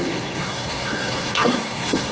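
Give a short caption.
Slotted metal spoon stirring sliced onions, green chillies and tomatoes frying in oil in a metal pot, with irregular clinks and scrapes against the pot over a steady sizzle.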